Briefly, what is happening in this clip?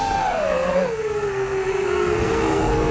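FPV quadcopter's electric motors and propellers whining, the pitch rising and falling with each throttle change.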